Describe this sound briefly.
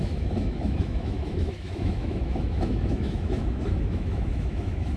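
Container flat wagons of a freight train rolling past: a steady rumble of steel wheels on the rails with rapid clickety-clack over the rail joints.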